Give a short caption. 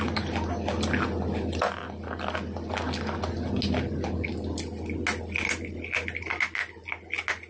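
Close-up biting and chewing of hard white chalk-like sticks: many sharp, crisp crunches and snaps.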